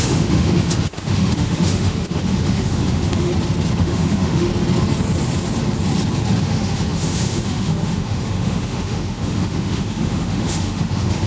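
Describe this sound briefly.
Steady low rumble of a moving vehicle heard from on board, with brief faint clicks scattered through it.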